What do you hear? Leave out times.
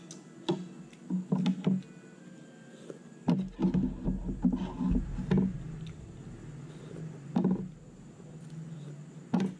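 Spoons clinking and scraping on ceramic plates and a soup bowl during a meal, scattered sharp clicks over a steady low hum.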